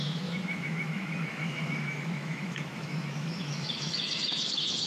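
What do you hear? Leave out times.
Songbirds singing in spring hardwood woods.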